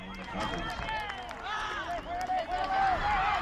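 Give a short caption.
Male voices shouting across a soccer field during a match, several calls overlapping.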